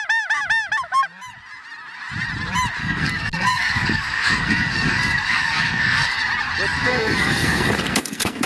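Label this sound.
snow goose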